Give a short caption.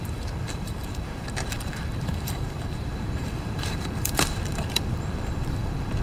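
Small dry sticks being handled and laid on a bed of ash.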